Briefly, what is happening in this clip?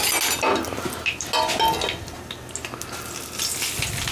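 Hot butter sizzling in a frying pan.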